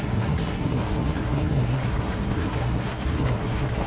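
Boat engine running steadily at low speed: a low, even droning hum under a wash of noise.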